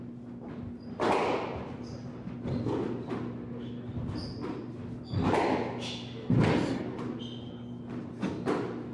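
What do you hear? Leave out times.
Squash rally.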